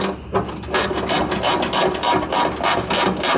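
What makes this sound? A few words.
ratchet wrench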